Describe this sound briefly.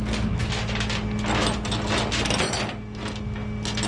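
Steel tow chain and hooks clanking and rattling against the rollback's diamond-plate steel bed as they are handled, in many irregular clinks. Underneath, the tow truck's engine runs with a steady hum.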